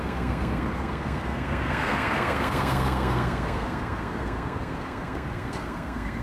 Next to the tracks, Traffic sound, the train passes by, Zoom H2n MS+XY
Yingge District, New Taipei City, Taiwan, 25 August, ~13:00